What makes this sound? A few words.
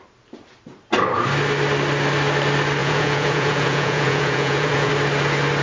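table saw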